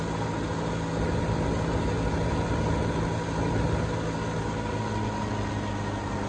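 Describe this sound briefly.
Piston engine and propeller of a bush plane flying low past the microphone: a steady drone mixed with wind buffeting the mic.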